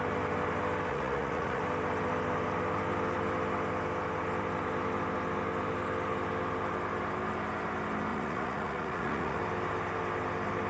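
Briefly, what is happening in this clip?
Speedboat engine running steadily at speed while towing a banana boat, over the continuous rush of its churning wake.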